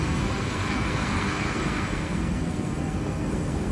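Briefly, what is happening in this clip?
Fiber laser marking machine humming steadily.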